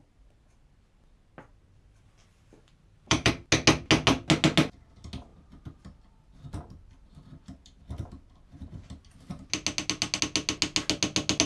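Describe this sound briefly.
Hand tools working a small piece of wood held in a bench vise.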